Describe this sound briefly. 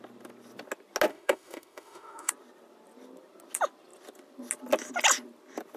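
Irregular sharp clicks and taps of pliers and a small driver against the plastic and metal parts of a 1/18-scale RC truck's front steering assembly as it is taken apart, with a louder knock late on.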